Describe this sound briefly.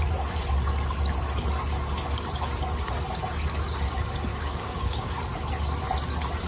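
Small floating solar fountain pumps spraying water into a shallow plastic bird-bath tray: steady splashing and trickling, over a low steady rumble.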